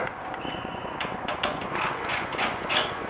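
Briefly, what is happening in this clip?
Hand screwdriver driving long screws through a case fan's mounting holes into a steel computer case, clicking in quick runs as it is turned.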